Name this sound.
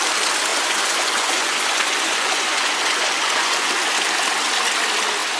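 running water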